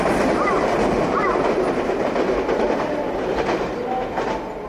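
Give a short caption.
Odakyu electric commuter train pulling out and accelerating away.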